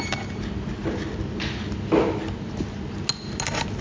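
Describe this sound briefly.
Small plastic clicks and taps as the black plastic canopy and frame parts of an ESKY 300 V2 mini RC helicopter are handled and fitted together, with a couple of brief ringing pings, over a steady low hum.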